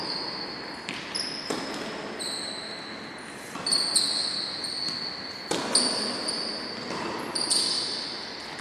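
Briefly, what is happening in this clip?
Tennis rally on an indoor court: a serve.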